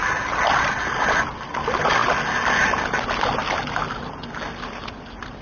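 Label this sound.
fish splashing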